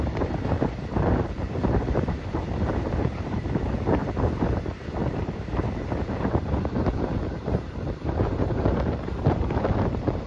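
Wind buffeting the microphone: a loud, uneven rush that surges and falls in quick gusts.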